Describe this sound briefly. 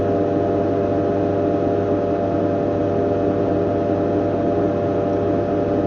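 Steady electrical mains hum with a faint buzz from powered-up bench test equipment, unchanging throughout.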